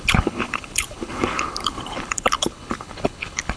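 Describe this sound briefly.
A hamster biting and chewing food.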